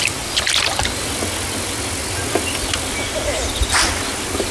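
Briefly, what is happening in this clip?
Small boat on calm water.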